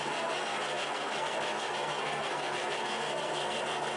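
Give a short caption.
Metal lathe running steadily while the tool cuts along a bent steel shaft: a constant motor and gear hum with the hiss and chatter of the cut.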